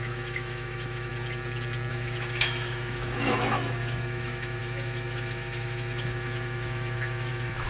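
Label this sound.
water pump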